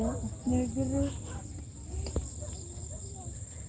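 Crickets trilling in a steady, high-pitched drone, with faint voices in the background during the first second or so.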